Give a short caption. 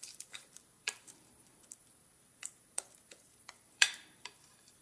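Plastic spoon scraping and scooping clear glue slime out of a glass bowl into a plastic tub: irregular clicks, knocks and sticky crackles.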